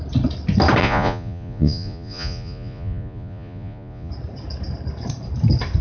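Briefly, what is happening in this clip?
German Shepherd whining on and off in a high thin tone.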